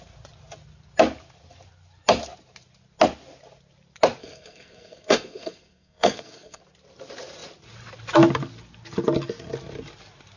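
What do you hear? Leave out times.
Repeated chopping.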